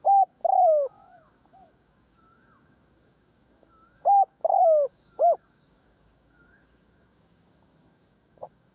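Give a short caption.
Caged decoy spotted dove cooing.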